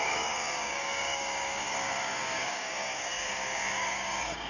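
Angle grinder with a cutting disc cutting through a metal-faced sandwich panel: a loud, steady high whine with hiss. About four and a half seconds in, the highest part of the whine cuts off and the sound drops to a quieter buzz.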